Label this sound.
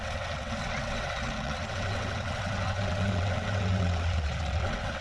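excavator engine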